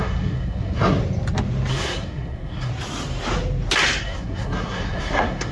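Swishes and snaps of taekwondo uniforms and bare feet on foam mats as two people perform a poomsae, with a few short sudden sounds, the loudest a sharp snap about four seconds in. A steady low hum runs underneath.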